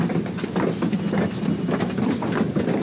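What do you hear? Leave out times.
Footsteps of a crowd of commuters on a stairway.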